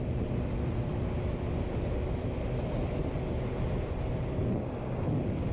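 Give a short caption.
Kawasaki GTR1400's 1,352 cc inline-four engine running steadily under way on the open road, mixed with a steady rush of wind and road noise on the bike-mounted microphone.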